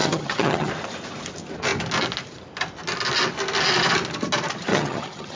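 A plastic bag rustling and crinkling, with knocks against a large plastic bin, as ice is emptied into the bin. The noise dips briefly about two and a half seconds in, then picks up again.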